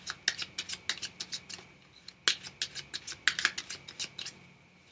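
A deck of Fournier 605 playing cards being cut and handled: a run of quick, irregular snaps and clicks of card against card, thinning out near the end.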